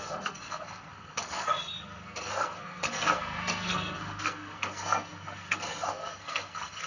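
A slotted spatula scrapes and stirs a thick ginger-garlic and coriander paste around a black kadai in repeated strokes, while the masala sizzles as it is sautéed down.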